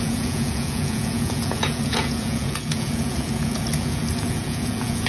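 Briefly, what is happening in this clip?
Battered prawns deep-frying in hot oil, the oil sizzling and bubbling steadily with scattered sharp pops and clicks, over a steady low hum.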